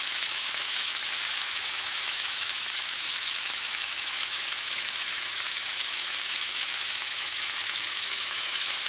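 Chicken pieces and sliced onion sizzling steadily in hot oil and butter in a cast-iron skillet while being turned over with tongs.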